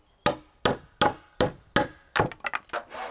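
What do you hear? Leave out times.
Hand saw cutting across a wooden board.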